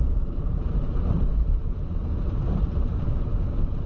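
Cabin noise of a 2008 Volkswagen Polo driving on a rain-soaked road: a steady, loud low rumble of engine and tyres on the wet surface.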